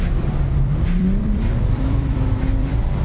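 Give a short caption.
Car engine heard from inside the cabin while drifting on a wet track.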